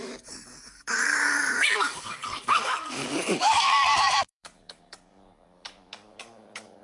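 A chihuahua growling, a long wavering grumble that gets loud about a second in and rises in pitch toward the end, cut off sharply about four seconds in. Then a run of short smacking clicks as the dog's mouth works at a man's face.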